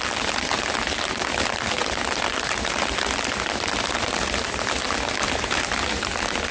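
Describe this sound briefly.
Spring rain falling steadily.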